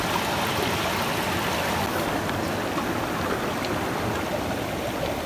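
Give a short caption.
Spring water running steadily down a small cascade, an even, unbroken rush of flowing water.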